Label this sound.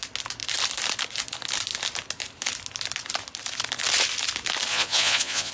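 plastic bags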